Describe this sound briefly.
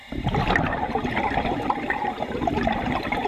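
Scuba diver breathing through a regulator underwater.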